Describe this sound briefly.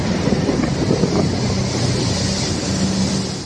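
Wind rushing over the microphone on a moving TVS 125 cc scooter, over the steady hum of its engine and tyre noise, echoing in a road tunnel.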